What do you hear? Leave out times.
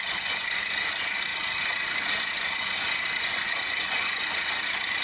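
Borewell drilling rig running steadily while its drill pipe turns into the ground: a continuous machine drone with steady high-pitched whining tones over it.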